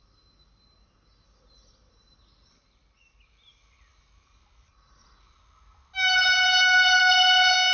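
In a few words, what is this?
train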